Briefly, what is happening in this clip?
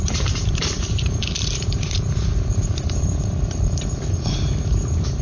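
Garlic and butter sizzling in a frying pan over a campfire on slow heat, with scattered small crackles and pops over a low steady rumble.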